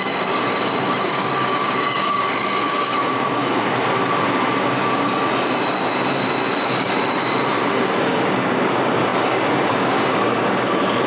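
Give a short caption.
Bombardier R142 subway train pulling into the station and running along the platform, a steady rumble of wheels on rail. Over it come several high, steady whining tones that start, stop and change pitch as the train slows.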